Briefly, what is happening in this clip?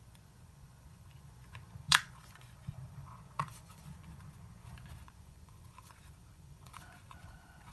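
Hands fitting and turning a rubber tyre on a DeAgostini Honda NSX model wheel: quiet rubbing and handling noise, with several sharp clicks scattered through.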